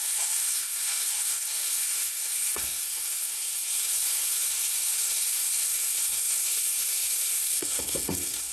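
Vegetables and mushrooms sizzling steadily in a hot frying pan as they are stir-fried, with a spatula knocking against the pan once about two and a half seconds in and several times near the end.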